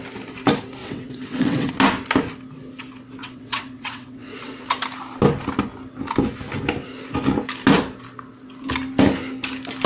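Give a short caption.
Hard plastic housing of a SkyRC MC3000 battery charger handled and pressed together over its circuit board: irregular clicks and knocks of plastic.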